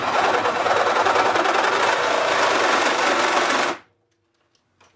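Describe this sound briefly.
Reciprocating saw cutting through a thin sheet-metal water heater shroud, with a buzzing, rattling run.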